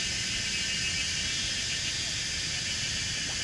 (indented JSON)
{
  "title": "桃米里埔里鎮, Taiwan - Cicadas and Frogs",
  "date": "2015-06-10 18:46:00",
  "description": "Cicadas cry, Frogs chirping\nZoom H2n MS+XY",
  "latitude": "23.94",
  "longitude": "120.93",
  "altitude": "471",
  "timezone": "Asia/Taipei"
}